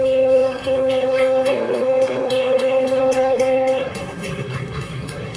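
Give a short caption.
A locomotive sounds its warning for a road grade crossing in long, steady blasts of one pitch.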